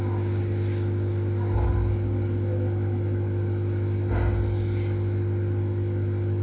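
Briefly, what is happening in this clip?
Steady electric hum of an aquarium pump running.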